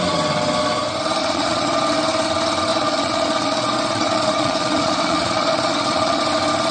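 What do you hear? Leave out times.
A motor-driven machine running steadily with a fixed, even hum.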